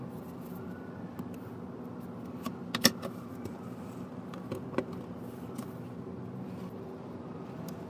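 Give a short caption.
Scattered sharp clicks of plastic LEGO Technic pins and connectors being handled and pushed together, over a steady background hum.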